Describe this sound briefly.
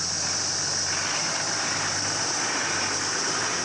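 Toyota Landcruiser 80 Series 4.2-litre turbo-diesel straight-six running at low revs as it crawls over rutted rocky tracks, its note wavering slightly with the throttle. A loud, steady high-pitched drone of cicadas sits over it the whole time.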